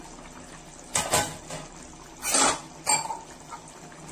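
Metal kitchenware clinking: a handful of short knocks and clinks of utensils on an aluminium pot, between about one and three seconds in.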